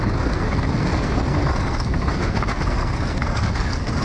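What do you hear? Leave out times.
Mountain bike descending a rocky, loose-stone trail: tyres crunching and crackling over gravel and rock, with many small clicks and rattles from the bike, under a steady rush of wind on the camera microphone.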